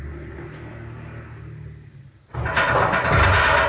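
A man's heavy, effortful breathing while pressing a barbell on a bench: a long, low strained exhale, then a loud forceful breath in the last second and a half.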